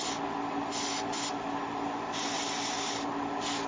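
Gravity-feed airbrush spraying paint in several short hissing bursts, light passes over a masked model part. A steady hum runs underneath.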